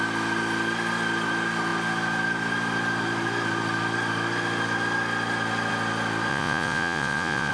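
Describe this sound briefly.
2013 Yamaha FZ8's inline-four engine idling steadily through an aftermarket exhaust, with no revving.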